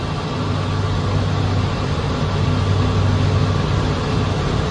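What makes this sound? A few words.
lab equipment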